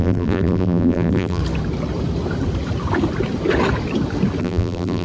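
Small waves washing steadily against a rocky shoreline, with a few faint clicks.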